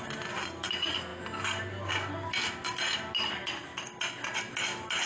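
A knife scraping and tapping against a ceramic plate, with a dozen or so irregular sharp clinks, as chopped onion and garlic are scraped off the plate into a stainless steel bowl.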